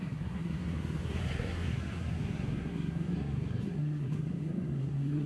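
Motorbike engines in street traffic, running steadily with their pitch shifting a little, and a short hiss about one and a half seconds in.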